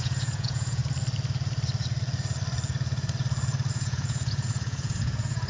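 A small engine idling steadily: a low, rapidly pulsing rumble that stays even throughout.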